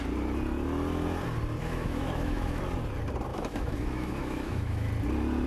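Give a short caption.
Honda Africa Twin V-twin engine pulling under load on a steep dirt climb, its revs rising and falling with throttle and gear changes.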